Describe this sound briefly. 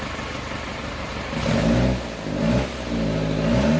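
Toyota 14B four-cylinder diesel engine idling.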